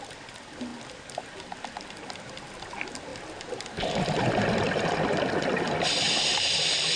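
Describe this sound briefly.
A scuba diver breathing through a regulator underwater.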